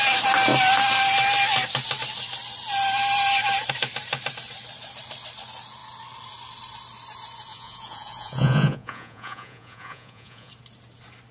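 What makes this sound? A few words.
nail drill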